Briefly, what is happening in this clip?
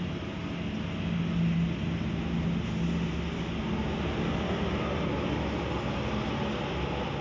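Steady low engine hum with constant background noise.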